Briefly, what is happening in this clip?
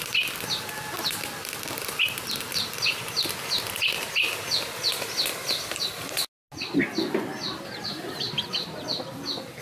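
Farmyard animal sounds.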